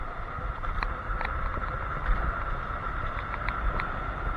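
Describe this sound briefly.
Wind rushing over the microphone and road noise from an electric scooter moving at speed, with a steady high whine throughout.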